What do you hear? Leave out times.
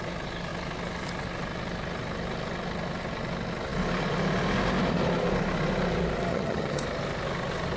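Nissan Patrol 4x4 engine running at low revs as the vehicle crawls slowly over a rutted off-road track.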